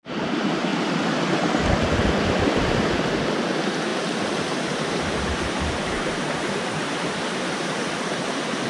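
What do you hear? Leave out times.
River rushing steadily, an even wash of flowing water with no other distinct events.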